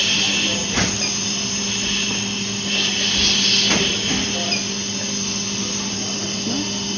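Steady hiss of gas flowing from a CareFusion Infant Flow SiPAP driver and circuit, running in biphasic mode, over a low steady hum. Two short clicks come about three seconds apart.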